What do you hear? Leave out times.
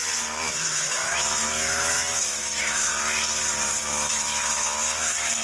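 Backpack two-stroke brush cutter running under load as it slashes through ferns and grass, the engine speed rising and falling over and over.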